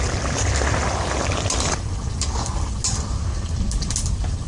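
Chicken curry sizzling in an iron kadai, the hiss dropping away about two seconds in, with a few sharp clicks of a spoon against the pan.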